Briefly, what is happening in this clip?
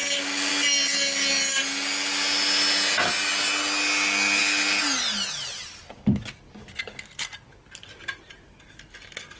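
Handheld rotary tool with a sanding drum grinding away a plastic rib of a battery housing: a steady motor whine over a rasping grind.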